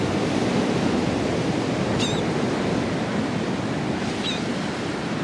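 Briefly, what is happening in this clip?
Atlantic surf breaking and washing onto the beach, with wind on the microphone.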